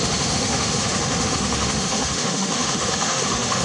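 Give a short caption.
Heavy excavator diesel engines running steadily at idle.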